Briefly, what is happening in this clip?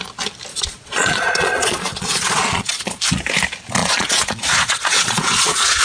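A foil-backed adhesive repair patch crinkling and crackling as rubber-gloved hands press and smooth it around a cast iron drain pipe: a dense, irregular run of quick crackles and rustles.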